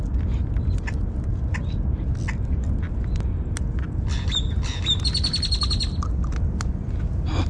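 Wind rumbling on the microphone, with small clicks from handling a fishing rig and crab bait. About four and a half seconds in, a bird gives a rapid chattering call that lasts over a second.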